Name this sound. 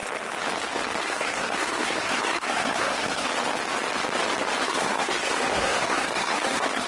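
rain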